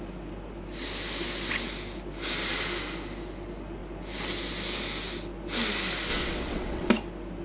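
Breathing in and out through the nose about three times, with the cheeks held full of air: the breathing half of a didgeridoo circular-breathing drill. A short click comes near the end.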